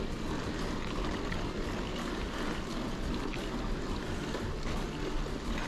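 Bicycle riding along a dirt trail: tyres rolling over the ground and wind rumbling on the microphone, a steady rough noise with occasional small clicks and rattles.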